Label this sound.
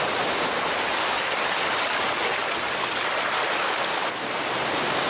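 ocean waves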